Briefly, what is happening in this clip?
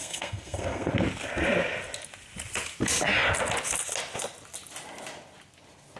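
Disposable shoe covers crinkling and rustling, with scattered light knocks of footsteps.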